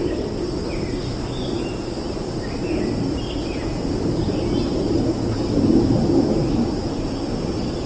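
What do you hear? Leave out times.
Outdoor ambience: a steady, high-pitched drone of insects, with scattered short bird chirps.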